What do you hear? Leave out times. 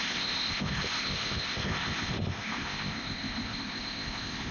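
Ford 7.3-litre diesel engine idling steadily, still cold from a hard start on weak batteries.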